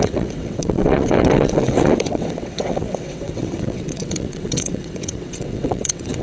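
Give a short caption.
Gloved hands strapping boots into snowboard bindings: irregular rustling and scraping of gloves, straps and boots against the board and snow.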